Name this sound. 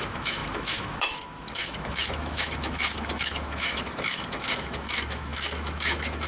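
ratchet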